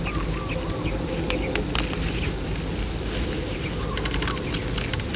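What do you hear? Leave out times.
Grassland ambience: a steady high-pitched insect drone.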